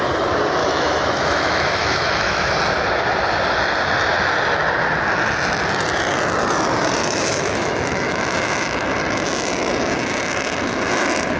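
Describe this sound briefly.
Blue Angels F/A-18 Hornet jets passing overhead: a loud, steady jet roar with slow sweeping changes in pitch as they pass.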